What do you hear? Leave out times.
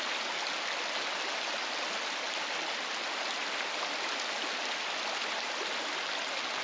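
Waterfall: a steady, unbroken rush of falling and churning water.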